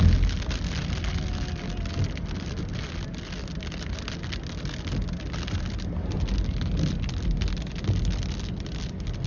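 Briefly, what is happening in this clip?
Heavy rain falling on a moving car, heard from inside the cabin as a steady patter of many fine raindrop ticks over the low rumble of the car and its tyres on the wet road.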